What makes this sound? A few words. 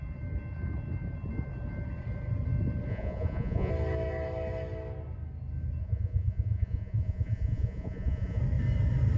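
train horn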